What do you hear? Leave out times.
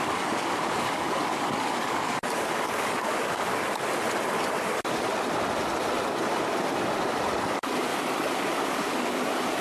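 Shallow rocky stream flowing steadily, water rushing over stones in a small cascade.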